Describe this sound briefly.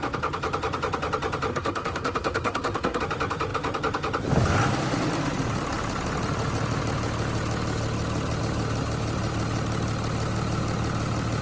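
5.9-litre 24-valve common-rail Cummins inline-six diesel, its valvetrain exposed with the valve cover off, being started after new 100hp injector nozzles were fitted. A faint electric hum with a fast pulse comes first.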